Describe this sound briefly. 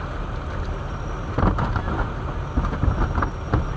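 A steady low rumble, with brief splashes and knocks from hands working in the water of a boat's livewell.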